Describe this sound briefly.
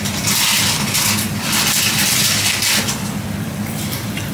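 Paper burger wrapper crinkling in a few short bursts while a Whopper is handled, bitten and chewed. A low steady hum runs underneath.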